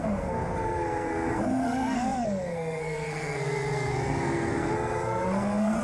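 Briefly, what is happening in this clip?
FPV quadcopter's brushless motors and propellers whining, the pitch rising and falling with the throttle as it flies. The sound is picked up close, by the camera on the quad itself.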